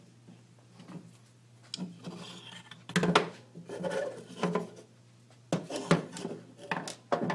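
Laser-cut plywood frame parts and a screwdriver being handled on a wooden bench: rubbing and scraping as a screw is turned into the frame, then a run of sharp wooden knocks and clicks in the second half as the panels are moved.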